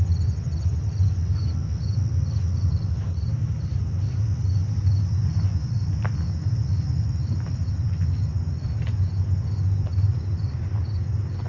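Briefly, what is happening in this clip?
Chorus of insects chirping.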